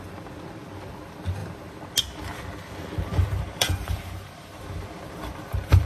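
Wooden spatula stirring chopped vegetables in a cooking pot, with dull knocks and a few sharp clicks against the pot, the loudest about five and a half seconds in.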